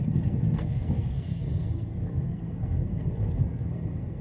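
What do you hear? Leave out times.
A car being driven.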